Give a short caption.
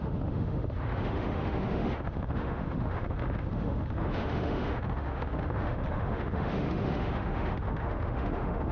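Loud wind buffeting the microphone of a moving rider.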